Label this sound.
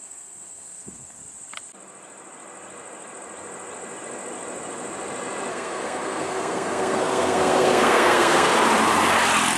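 vehicle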